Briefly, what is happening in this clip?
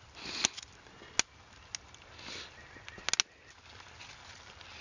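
Wood coals crackling under a frying pan of vegetables, with several sharp pops and a few short, soft rushing sounds.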